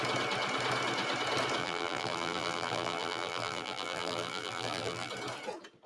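Sewing machine running at a steady speed, stitching leather scraps together, with a steady motor hum; it stops about five seconds in.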